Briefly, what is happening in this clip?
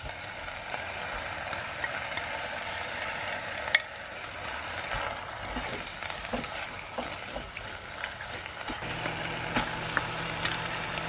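Kimchi frying in sesame oil in a pot, sizzling steadily as a wooden spatula stirs it, with occasional knocks of the spatula against the pot.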